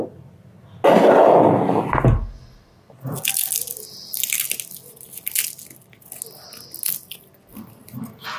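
A metal baking tray slides into the oven with a rushing scrape and a low thud about one and a half seconds in. Then walnut kernels are crumbled between the fingers: dry crackling crunches in short bursts.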